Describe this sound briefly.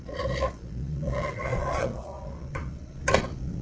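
Cooked rice being scraped and tipped out of a bowl into a pot of milk: a few short rasping, rubbing scrapes, some with a squeak.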